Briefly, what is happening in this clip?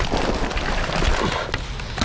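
Footsteps and gear clatter of an airsoft player running on a forest floor, heard close on a helmet camera: a dense run of irregular knocks and rustles.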